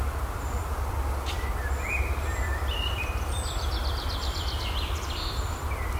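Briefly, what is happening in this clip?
Low wind rumble on the microphone, with scattered short bird chirps and trills over it.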